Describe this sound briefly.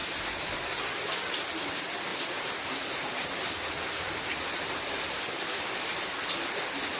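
Steady rain falling, with the sharper tap of a single drop standing out now and then.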